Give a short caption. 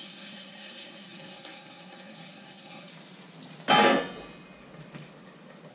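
Thin pancake batter sizzling in a hot frying pan.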